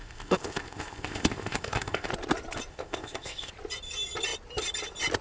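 Fish being weighed, hung in a mesh weigh sling from dial scales on a metal tripod: quick clicks and rattles of net, metal and flapping fish. Thin high squeaks come in during the second half.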